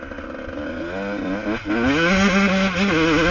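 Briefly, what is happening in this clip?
Off-road motorcycle engine heard from the bike on a dirt circuit, revving up and down as the rider accelerates and shifts, its pitch repeatedly climbing and dropping, over a steady low rumble.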